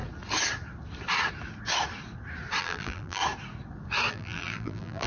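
A man breathing hard from burpees, a forceful breath about one and a half times a second.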